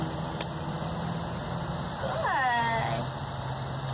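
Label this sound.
dog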